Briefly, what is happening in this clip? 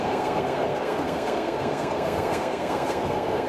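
Steady running noise inside a Saltsjöbanan Class C10 electric commuter train moving at speed: wheels rolling on the rails with light clicking from the track.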